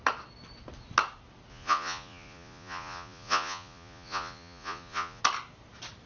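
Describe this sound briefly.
A screwdriver-like tool jabbing at a punctured iPhone lithium-ion battery inside a metal can: about a dozen irregular sharp taps, several with a brief metallic ping.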